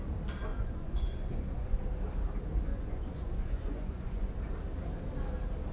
cologne, weltstadthaus, p+c kaufhaus
shopper im glas und stahlambiente des als weltstadthaus bezeichneten p+c warenhauses des Architekten Renzo Piano, nachmittags
soundmap nrw: social ambiences/ listen to the people - in & outdoor nearfield recordings